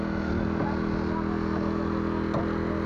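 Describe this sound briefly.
Small petrol engine of a portable hydraulic rescue-tool power unit running steadily.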